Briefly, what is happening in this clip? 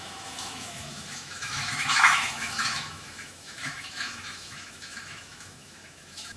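Hot elderflower syrup poured from a stainless steel pot through a plastic funnel into a glass bottle.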